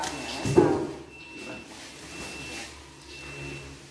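Mostly speech: a short shouted call in the first second, then faint talk. Under it a faint, high, steady tone repeats in short dashes about once a second, and a low hum starts near the end.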